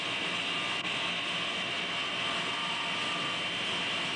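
A 3/4 hp induction motor, running on mains AC, belt-drives a 2900-watt generator head. The pair runs steadily at full speed with a high whine.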